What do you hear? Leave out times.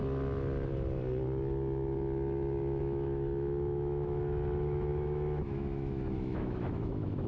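Honda CRF50's small single-cylinder four-stroke engine pulling the bike along at a nearly steady pitch, heard from on the bike.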